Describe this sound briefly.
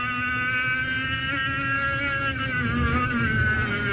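100cc two-stroke kart engine running at high revs with a buzzing note.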